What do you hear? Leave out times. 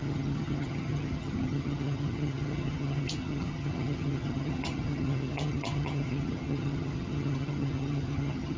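Steady low hum with about ten short, sharp clicks scattered through it.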